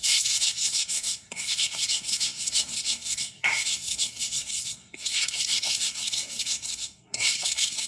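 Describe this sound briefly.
Stone pestle grinding a wet paste of shallots, garlic, chili and tomato on a flat stone mortar (cobek).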